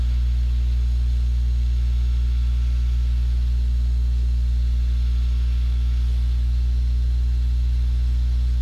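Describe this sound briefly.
Steady low electrical mains hum with a faint hiss above it, unchanging throughout.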